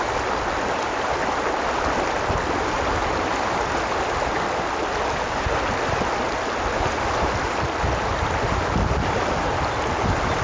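Steady rush of river water flowing, with a few low rumbles near the end.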